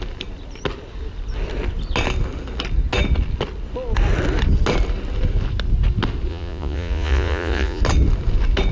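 Inline skates rolling on concrete, with repeated sharp clacks and scrapes as the skates hit, grind and land off a metal rail, over a steady low rumble.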